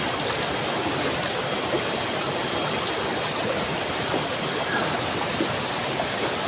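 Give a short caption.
Shallow river flowing swiftly around rocks: a steady, even rush of running water.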